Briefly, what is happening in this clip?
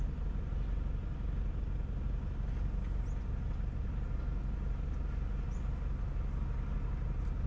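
A 4WD's engine idling, heard from inside the cabin as a steady low hum.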